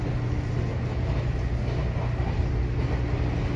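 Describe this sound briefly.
Cabin running noise of a JNR-era 455/413-series electric train at speed: a steady rumble with a steady hum.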